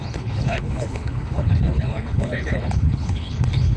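Unclear voices of people talking at a distance, over a steady low rumble, with a few sharp clicks.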